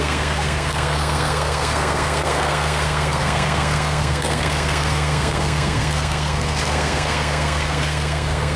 菓葉村, Huxi Township - On the bank
On the bank, Tide, Near the fishing port
Zoom H2n MS +XY
Penghu County, Huxi Township, 21 October 2014